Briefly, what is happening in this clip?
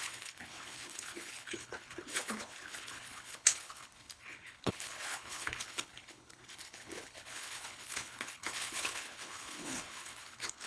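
Close-up eating sounds of two people chewing and smacking on spicy fried chicken: wet mouth noises and crisp bites, with sharp clicks scattered through.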